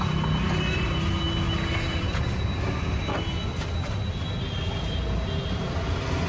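Steady rumble of passing road traffic, with a single sharp click about three seconds in.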